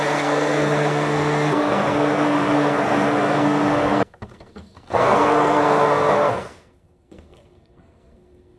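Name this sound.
food preparation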